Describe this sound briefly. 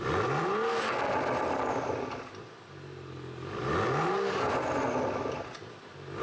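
BMW 435i's N55 turbocharged straight-six revved over and over while standing still, through an Akrapovic Evolution stainless exhaust and HJS downpipe.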